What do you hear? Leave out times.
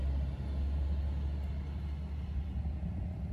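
Road vehicles passing.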